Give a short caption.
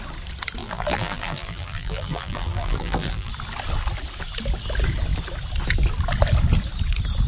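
Kayak paddle strokes: the double-bladed paddle dipping and pulling through the water with repeated splashes and water trickling off the blades, over a steady low rumble.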